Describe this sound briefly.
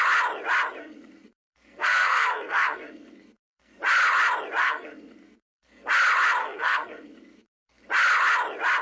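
A big cat's call, labelled a panther, played as a loop.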